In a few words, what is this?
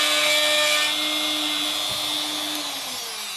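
router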